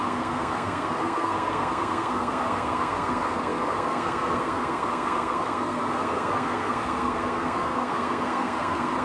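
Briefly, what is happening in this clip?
Montreal metro Azur (MPM-10) rubber-tyred train running at speed, heard from inside the car as a steady loud rumble with a steady hum.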